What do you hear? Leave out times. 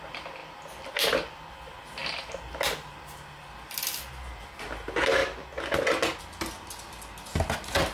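Irregular clicks, taps and plastic knocks as hands take the clear polycarbonate body shell off an RC monster truck, with the loudest knocks late on as the shell comes free of the chassis.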